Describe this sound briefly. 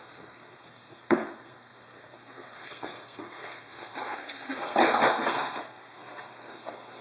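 Kittens moving about on a tile floor among food bowls and towels.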